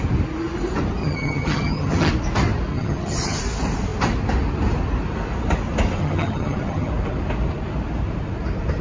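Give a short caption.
New York City subway train running on elevated track beside the platform.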